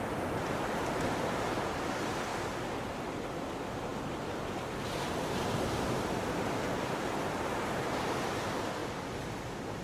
Big waves, sound of the waves
Zoom H4n+Rode NT4(soundmap 20120711-11 )
New Taipei City, Taiwan, 11 July 2012, 06:03